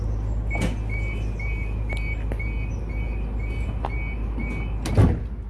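Door-closing warning on an electric suburban passenger train: a rapid series of high beeps for about four seconds, then a loud thud near the end as the sliding doors shut. The train's equipment hums steadily underneath.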